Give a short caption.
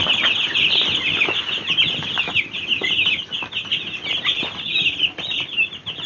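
A pen of dozens of young chicks, many of them meat-bird chicks, peeping all at once in a dense, continuous high chatter of overlapping short cheeps.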